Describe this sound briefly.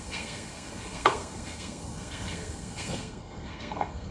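A steel spanner clinking and clanking against a motorcycle's front axle nut and hub as it is fitted and turned.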